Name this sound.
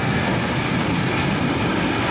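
jet engine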